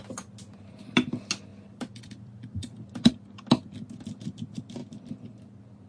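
Irregular small clicks and taps of hard parts being handled at a workbench, the loudest about a second in and again around three and three and a half seconds in, over a faint steady low hum.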